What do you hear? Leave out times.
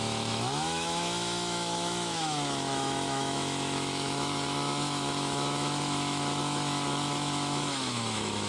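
Agrimate AM-P768 power sprayer's small engine running steadily on a test run.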